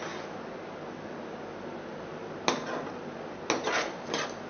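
Metal serving spoon clinking and scraping against a glass bowl as cooked okra masala is spooned in: a knock right at the start, another about two and a half seconds in, then a run of clinks between four and five seconds.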